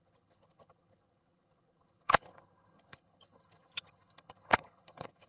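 A scatter of sharp knocks and clicks, typical of handling noise. The two loudest come about two seconds in and about four and a half seconds in, with a few lighter clicks between them, over a faint steady hum.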